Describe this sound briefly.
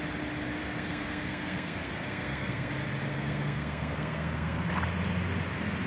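A steady low engine drone over a hiss of outdoor noise.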